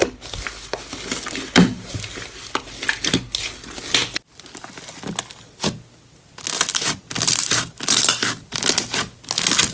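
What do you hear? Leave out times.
Slime being poured, pressed and kneaded by hand, with dense, irregular crackling and popping and a few short pauses.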